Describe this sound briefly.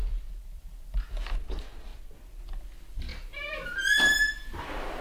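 A few dull knocks and thunks.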